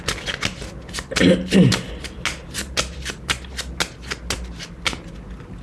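A small deck of Moroccan playing cards being shuffled by hand: a quick run of light card clicks and snaps, about four a second, that stops about five seconds in.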